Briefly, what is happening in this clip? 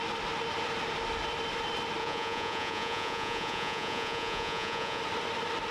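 School bus engine running steadily: a loud, even noise with a constant whine that holds the same pitch throughout.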